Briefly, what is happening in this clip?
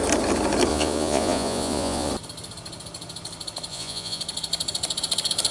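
Large-scale garden railway train running on outdoor track. The coach wheels rumble and clatter loudly over the rail joints as they pass close by.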